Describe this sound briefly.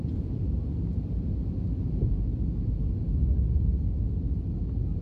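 Steady cabin noise of an airliner in flight: a low rumble of engines and airflow, with a faint hum that comes and goes.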